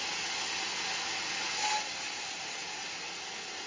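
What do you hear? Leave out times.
Band sawmill blade running through a large timber, a steady grinding whine of the saw in the cut.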